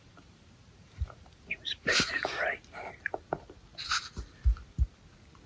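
A man whispering close to the microphone, with a few short, low thumps.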